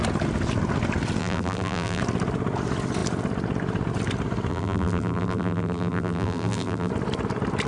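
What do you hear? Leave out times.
A steady, low engine drone runs throughout, with scattered short wet squelches and splashes as hands dig through soft mud.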